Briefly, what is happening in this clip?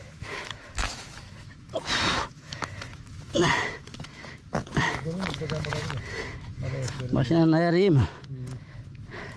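Hands scraping and rummaging in soil and roots in a dug hole.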